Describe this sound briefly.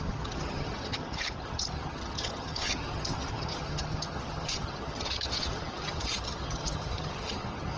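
A hoof pick scraping and picking packed mud and pebbles out of a shod mule's hoof.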